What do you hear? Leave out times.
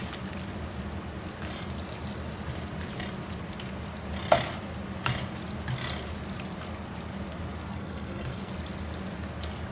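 Pork adobo sauce simmering and sizzling in a pan while a wooden spatula stirs the meat, with a few sharp knocks against the pan or lid.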